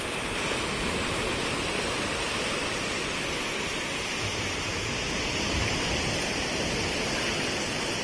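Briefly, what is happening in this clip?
Sea surf: waves breaking and washing up the beach in a steady rush.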